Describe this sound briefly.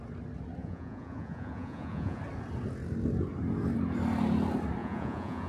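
Road traffic on a busy city street.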